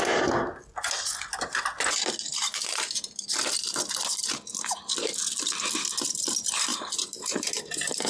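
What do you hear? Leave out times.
Plastic headlight bezel and its wire connector being worked loose from the headlight housing by gloved hands: a continual crackle of clicking, rattling and scraping plastic.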